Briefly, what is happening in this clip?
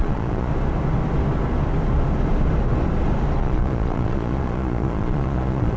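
Car driving along a road: a steady low rumble of engine and tyre noise.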